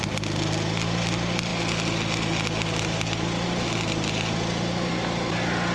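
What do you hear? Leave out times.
Arc welding crackle over a steadily running engine.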